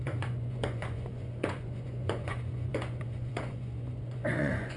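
Table tennis rally: the ball clicking sharply off the paddles and the table, two or three times a second. A brief louder noisy sound comes near the end.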